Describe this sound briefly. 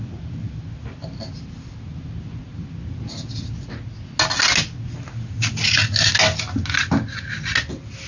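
Handling of CDs and a plastic CD jewel case.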